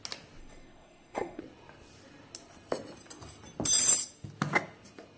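Scattered clinks and knocks of kitchen utensils and spice containers being handled, with a louder hissy noise lasting under half a second about three and a half seconds in.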